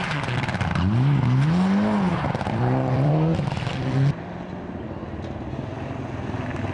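A Mitsubishi Lancer Evolution rally car's turbocharged four-cylinder engine revving up and down sharply, about four times, as it is driven through corners on snow. About four and a half seconds in, the sound drops to a quieter, steadier engine note.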